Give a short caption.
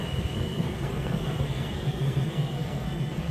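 Train running at the station, a steady low drone.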